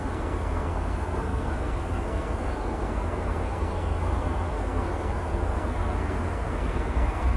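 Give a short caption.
Rolls-Royce Trent XWB engines of an Airbus A350-900 at taxi idle, a steady jet rumble with a heavy low-end rumble underneath that does not change.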